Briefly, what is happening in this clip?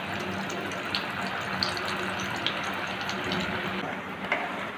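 Puri frying in hot oil in a kadai over a low flame: a steady soft sizzle with fine crackling, and a couple of light clicks of a slotted metal spoon against the pan.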